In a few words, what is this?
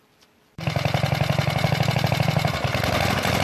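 walk-behind tractor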